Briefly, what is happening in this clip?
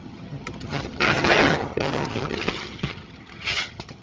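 Crackling, rattling handling noise of dry dog kibble shifting in a plastic bucket as it is carried and jostled. It is irregular, with several louder swishes.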